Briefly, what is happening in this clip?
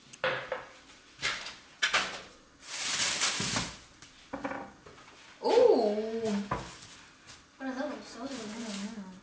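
Kitchen handling sounds: pots, utensils and packaging clattering and rustling in a few short bouts.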